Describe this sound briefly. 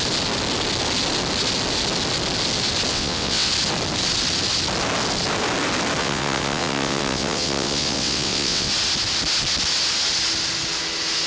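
Motorboats running at speed over choppy water: loud rushing wind on the microphone, water spray and outboard engine noise blended into one dense roar.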